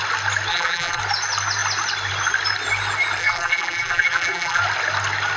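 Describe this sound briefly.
Background soundtrack of trickling, running water with birds chirping and whistling over it, and a low hum pulsing underneath.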